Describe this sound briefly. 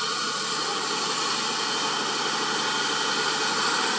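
Heavy dump truck's diesel engine running steadily while it works the hydraulic hoist, tipping the loaded bed to dump soil.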